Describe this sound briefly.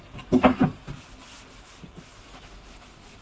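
Damp sponge wiping across a wooden board, a soft steady rubbing, with several sharp knocks as the board is lifted, turned over and stood on edge on the wooden workbench.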